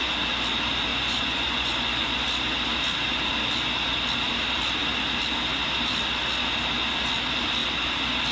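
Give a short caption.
1942 Cincinnati tool and cutter grinder running steadily with its dust vacuum drawing beside the wheel while a carbide drill bit is ground.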